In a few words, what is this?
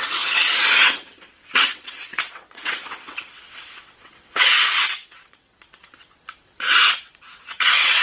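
knife cutting paper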